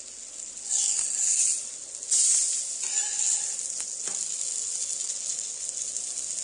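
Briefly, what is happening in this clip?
Masala-coated brinjal slices sizzling in oil on a hot tawa, a steady high hiss.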